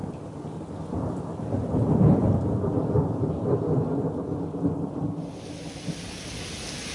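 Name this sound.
thunderstorm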